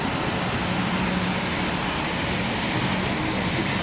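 Steady city street traffic noise, with a faint low hum that comes and goes.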